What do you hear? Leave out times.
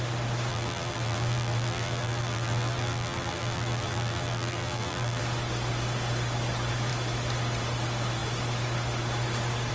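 A steady low hum over an even background hiss.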